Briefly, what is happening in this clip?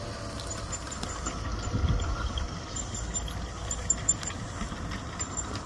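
A 1:24-scale garden-railway model train running past.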